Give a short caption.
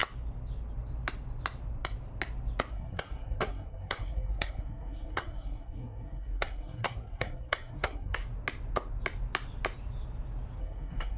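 Odenwolf W Sow Catcher fixed-blade knife hacking at a piece of wood to carve a pointed end.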